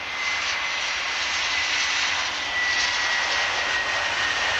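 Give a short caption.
Turbofan engines of Lufthansa Airbus A320-family airliners on the runway, two loud passes one after the other, each with a high whine that slowly falls in pitch. The sound dips briefly between the two passes.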